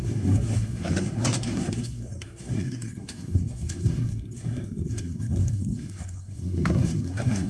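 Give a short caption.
Car engine and tyres rumbling over a rough dirt track, heard from inside the cabin, with occasional knocks from the bumps.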